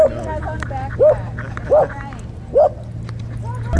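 A dog barking repeatedly, four short barks spaced under a second apart, over a steady low hum.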